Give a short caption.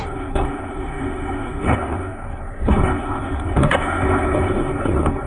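Longboard wheels sliding across asphalt in a hissing scrape during a hand-down slide. After a cut, the board rolls more quietly, with a few sharp clacks on the road.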